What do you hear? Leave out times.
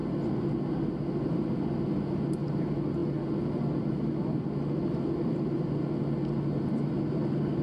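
Jet airliner's engines running at taxi power as the plane rolls along the taxiway, heard from inside the passenger cabin: a steady drone with a constant low hum.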